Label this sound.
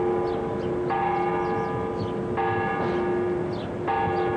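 church bell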